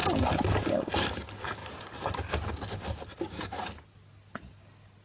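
Someone rummaging through things while searching: rustling, scraping and light knocks that stop about four seconds in.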